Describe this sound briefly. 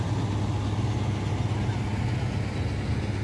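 Combine harvester's diesel engine running steadily at a constant pitch, a strong low hum under a broad mechanical noise.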